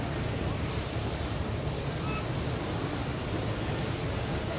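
Wake water rushing and churning along the hull of a lake passenger boat under way, with wind on the microphone and a steady low rumble underneath.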